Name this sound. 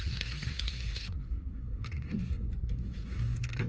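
spray can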